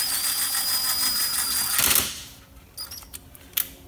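Cordless impact driver running a mower blade bolt in, with a steady motor whine for about two seconds. It ends in a short, loud burst of impacts as the bolt snugs up to its initial torque, followed by a few light clicks.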